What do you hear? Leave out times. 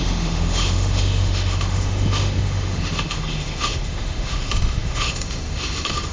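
Road bike ridden along a street, heard from a camera mounted on the bike: irregular clicks and rattles over steady road and wind noise.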